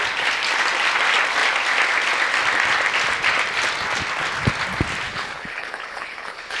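Audience applauding, easing off over the last couple of seconds, with two thumps about four and a half seconds in.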